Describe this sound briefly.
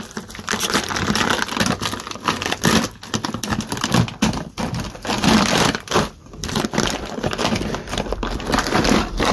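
Thin plastic cereal bag crinkling and crackling as hands pull it open and handle it. The sound comes in irregular bursts.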